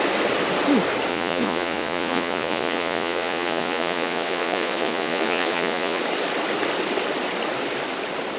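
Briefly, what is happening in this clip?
Shallow, rocky mountain river running steadily.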